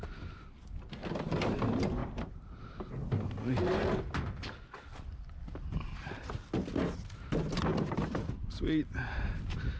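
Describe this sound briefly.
Repeated knocks, thunks and clattering of bulky discarded household items, such as appliances, being handled and loaded.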